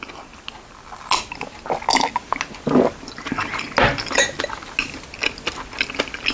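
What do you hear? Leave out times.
A person biting, chewing and crunching crispy roast pork belly (liempo), with scattered crackles and wet mouth clicks.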